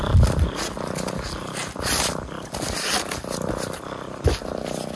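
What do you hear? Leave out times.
Domestic cat purring close to the microphone, a steady pulsing low rumble.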